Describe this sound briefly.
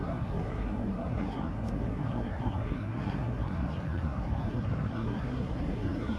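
Steady low background rumble with faint, scattered higher sounds over it and no distinct event.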